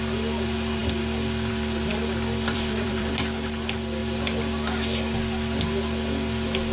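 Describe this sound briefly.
A kitchen knife chopping tomatoes on a stone countertop.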